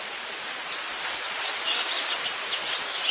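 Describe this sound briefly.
Small birds chirping over a steady background hiss.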